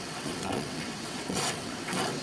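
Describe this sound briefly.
Irregular knocks and clacks of a kitchen knife and cut bracken fern stems on a wooden cutting board and against a plastic tub.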